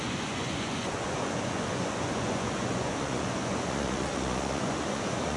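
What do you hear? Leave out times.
Steady hiss of light rain falling on still pond water, with a low rumble of wind on the microphone.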